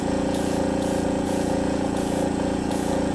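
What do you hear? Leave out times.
Airbrush air compressor running: a steady motor hum with a regular low pulsing, under the hiss of air through the Paasche Talon double-action airbrush as it sprays paint.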